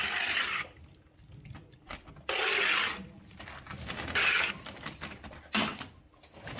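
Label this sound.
water beads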